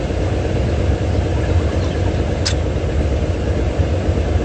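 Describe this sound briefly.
An engine idling steadily nearby.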